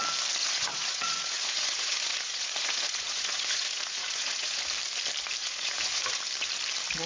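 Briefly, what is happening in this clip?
Sliced white onions sizzling and frying in hot oil with garlic in a non-stick pan, stirred with a wooden spoon that knocks and scrapes against the pan.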